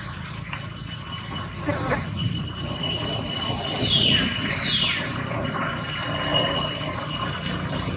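Insects buzzing steadily in high, thin tones, with two short falling calls from an animal around the middle.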